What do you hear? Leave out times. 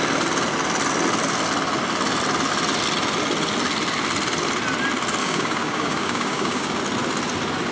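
Outrigger fishing boat's engine running steadily, mixed with the rush of breaking surf.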